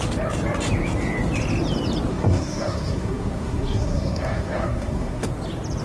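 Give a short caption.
Birds calling in the garden.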